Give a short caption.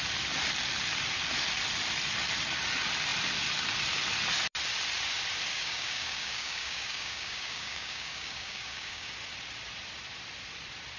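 Stir-fried bracken fern and vegetables sizzling steadily in an oiled pan on low heat, with a few faint taps of the utensils.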